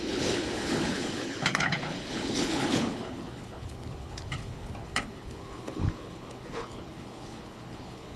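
Food frying in oil on a street-stall griddle, the sizzling louder for a few seconds near the start, with a metal spatula scraping and a few sharp clinks against the griddle.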